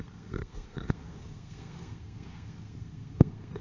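Low rumbling handling noise and scattered knocks from someone moving about near an open microphone, with a sharp thump about three seconds in.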